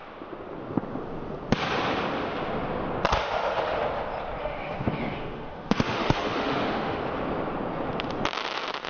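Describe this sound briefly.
Large professional fireworks display: many sharp bangs from bursting effects over a continuous crackling hiss.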